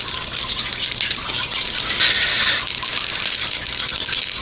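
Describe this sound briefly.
A ferro rod scraping and picking at a fibrous fire-starter patty to fluff up its fibres: a steady, dense, fine scratching that goes on without a break.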